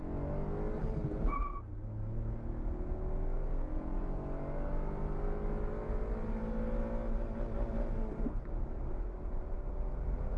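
Suzuki Alto 800's small three-cylinder petrol engine accelerating hard, heard from inside the cabin. The pitch climbs, drops briefly about one and a half seconds in at an upshift, then rises steadily again through the next gear.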